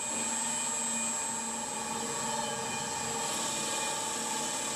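Electric motor of a workshop bench machine running steadily: a low hum under a thin, high whine.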